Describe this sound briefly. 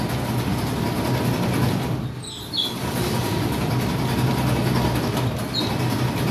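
Motor-driven dough roller (dough brake) running steadily as dough is worked through its rollers.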